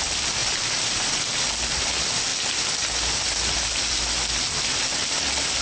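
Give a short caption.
Steady rain falling on leaves, grass and pavement during a rainstorm.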